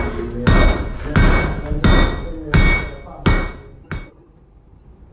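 Smith's hand hammer striking metal on an anvil in steady, evenly spaced blows, about three every two seconds, each blow ringing. A lighter last tap comes just after four seconds, then the hammering stops.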